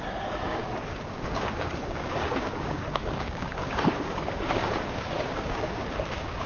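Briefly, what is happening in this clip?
Choppy sea water splashing and lapping around a small boat, with wind.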